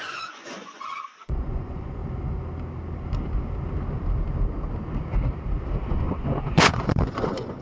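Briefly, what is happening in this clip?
Car cabin audio from a dashcam while driving on a snowy road: a steady low rumble of engine and tyres.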